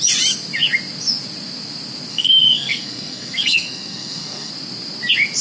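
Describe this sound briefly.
Outdoor nature ambience: many short bird chirps and calls scattered over a steady, high-pitched insect drone.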